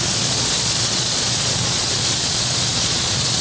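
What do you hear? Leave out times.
Gelcoat spray gun hissing steadily as it sprays gelcoat, with a low hum underneath.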